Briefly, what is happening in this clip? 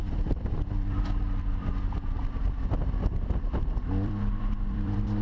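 2005 Mini Cooper S's supercharged four-cylinder engine, heard from inside the cabin while cruising at highway speed, with road noise under it. Its note sags slightly.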